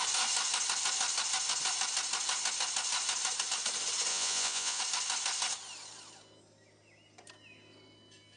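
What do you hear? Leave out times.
Hyundai i20 common-rail diesel engine, with a newly fitted fuel pressure regulator valve, being started.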